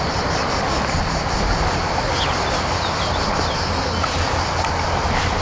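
Outdoor summer ambience: insects chirring steadily in a high band, with a few faint bird-like chirps and a couple of faint clicks near the end.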